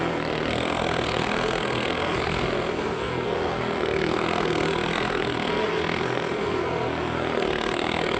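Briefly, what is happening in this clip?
Motorcycle engine running hard without a break as the bike circles the vertical wooden wall of a well-of-death drum.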